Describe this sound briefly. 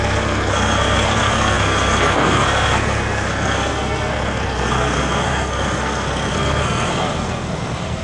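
Compact farm tractor's engine running steadily.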